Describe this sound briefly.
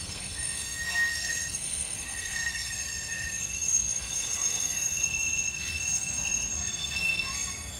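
Empty covered hopper cars of a freight grain train rolling past, their steel wheels squealing in several high-pitched tones that come and go over a steady low rumble.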